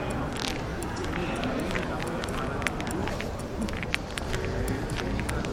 spring evening, birds, passers by, people talking, stony streets, yard ...
Venezia, Italy, 6 May 2015